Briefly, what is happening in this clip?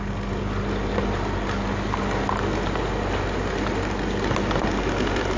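Hornby OO gauge Class 67 model locomotive running on the track with its coaches, a steady motor hum and wheel rumble growing louder as it comes closer, with a few sharp clicks along the way. The owner takes the motor's odd sounds for sparking, a sign it may be due for a service.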